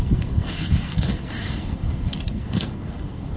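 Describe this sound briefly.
Handheld metal-detecting pinpointer beeping in groups of quick, high-pitched pulses as it is worked through wood-chip mulch.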